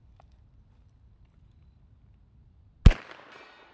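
A single shot from a Sterling Mk.6 semi-automatic 9mm carbine about three seconds in: one sharp crack followed by an echo that fades over about a second.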